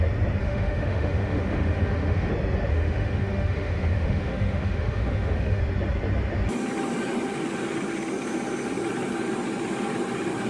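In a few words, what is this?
freight train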